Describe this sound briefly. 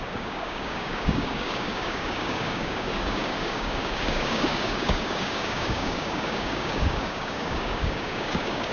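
Whitewater rapids rushing and splashing around a kayak, with wind buffeting the microphone and occasional low bumps.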